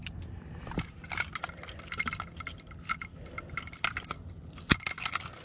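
Hands handling a plastic fish lip-grip and a Berkley dial fish scale with its metal hook: a run of small clicks and clinks, with one sharper click about four and a half seconds in.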